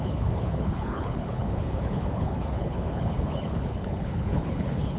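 Footsteps on a sandy, gravelly path, over a steady low rumble on the microphone, with a few faint high chirps.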